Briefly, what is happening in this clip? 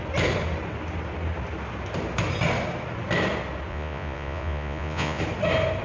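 Boxing gloves striking focus mitts: sharp slaps in quick clusters of two or three, about a dozen in all.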